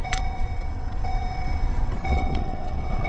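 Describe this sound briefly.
Low, steady road and engine rumble inside a moving car's cabin.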